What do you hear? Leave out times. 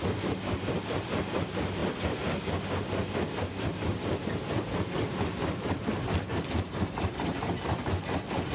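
Fintec 1107 tracked jaw crusher running under load: a steady diesel engine hum under a dense, continuous rattling clatter of limestone being fed and crushed in the jaw.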